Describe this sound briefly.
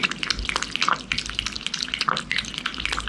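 A cat lapping a soupy puree snack from a ceramic bowl.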